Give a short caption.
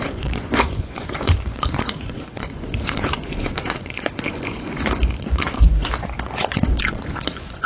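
Close-miked chewing and biting of shrimp fried rice, with the clicks and scrapes of a metal fork digging into the rice in a hollowed pineapple shell.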